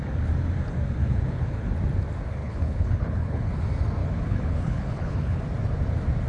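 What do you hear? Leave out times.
Busy city street ambience: steady road traffic with a low rumble, and a crowd of pedestrians.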